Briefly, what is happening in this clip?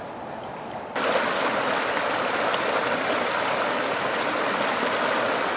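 Creek water flowing over rocks.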